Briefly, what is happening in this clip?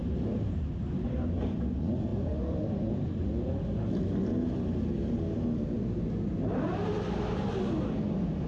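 Several motorcycle engines idling and revving, with the engine note rising and falling again and again as bikes ride off one after another.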